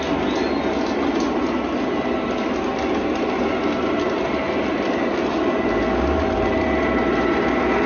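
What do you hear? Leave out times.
Lionel O gauge model trains running on three-rail track, a steady rolling rumble with a faint steady hum.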